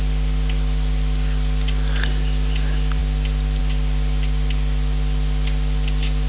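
Steady low electrical hum with faint, scattered clicks of a computer mouse as an image clip is resized in the video editor's timeline.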